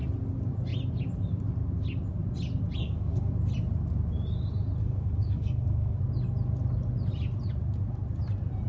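Small songbirds chirping with short, high calls scattered through, several close together at times and one longer slurred call near the middle. A steady low hum runs underneath.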